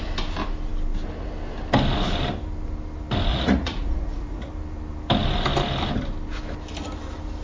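Tandy Stitchmaster Pro leather sewing machine run in three short bursts: its motor whines and the needle mechanism cycles for under a second each time, with clicks in between.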